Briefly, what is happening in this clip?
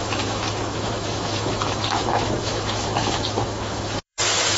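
A wire whisk mixing flour batter in a glass bowl, with faint light clicks against the glass.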